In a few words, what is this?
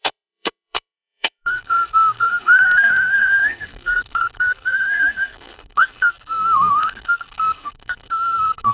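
whistling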